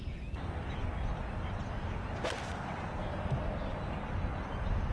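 One sharp crack of a golf iron (an 8-iron) striking the ball off the tee, about two and a half seconds in, over a steady low rumble. The shot is struck out of the toe of the club.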